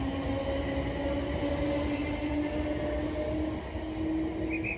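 Electric train running, its traction motors whining in a tone that rises slowly in pitch as it accelerates, over a steady rumble. Near the end come about four short high beeps.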